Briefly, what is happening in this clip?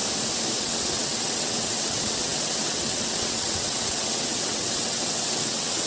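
Waterfall rushing.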